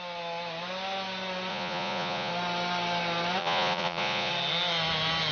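Chainsaw running at high revs, its pitch holding steady with slight rises and dips, getting gradually louder.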